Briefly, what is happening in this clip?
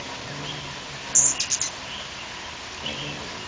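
Birds calling.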